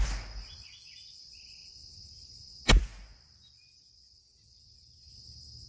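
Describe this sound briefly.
CZ 457 MTR bolt-action .22 LR rifle firing Eley Contact ammunition.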